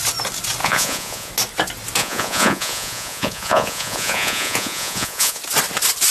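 Flat stones knocking and scraping together as they are picked up and set down by hand, in irregular clacks.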